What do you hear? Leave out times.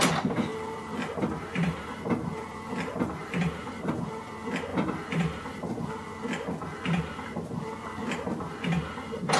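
Epson EcoTank ET-8550 inkjet photo printer printing, very quiet.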